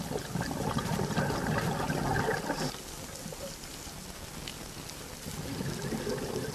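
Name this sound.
scuba bubbles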